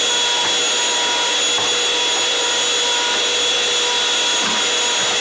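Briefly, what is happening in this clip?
Canister vacuum cleaner running, loud and steady, with a constant high whine over the rush of air.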